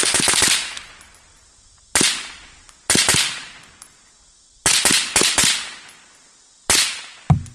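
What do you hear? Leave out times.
Suppressed MK12 rifle in 5.56 with an Allen Engineering AEM5 suppressor, fired semi-automatically with 62-grain rounds. There are about fifteen sharp shots, each with a short echoing tail, in irregular groups.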